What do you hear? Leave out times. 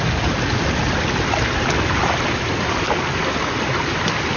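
Shallow stream water running steadily, with hands splashing in it and a few short splashes and knocks.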